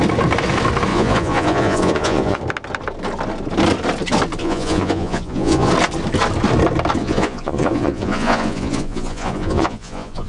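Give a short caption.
Steel anchor chain rattling and clanking in quick, uneven knocks as it is paid out by hand over the boat's gunwale, with wind rumbling on the microphone.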